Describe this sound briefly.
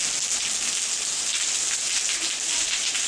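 Steady rain shower falling on a concrete walkway and gravel: an even hiss of many small drops that holds steady throughout.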